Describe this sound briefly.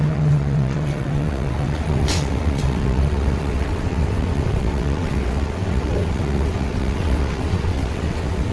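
Interior running noise of a Bombardier Innovia C801 rubber-tyred light rail car.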